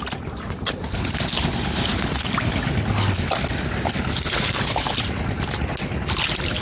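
Hands sloshing and splashing in shallow muddy water while groping for fish, with scattered small clicks and slaps.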